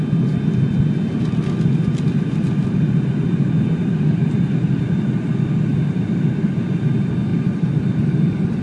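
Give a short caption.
Airliner cabin noise during the landing approach: a steady drone of engines and airflow, with a few faint steady higher tones over it.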